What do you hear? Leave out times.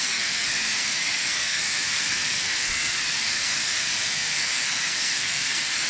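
Waterfall: water pouring and splashing down tiered limestone cascades, a steady, even hiss of falling water that doesn't change.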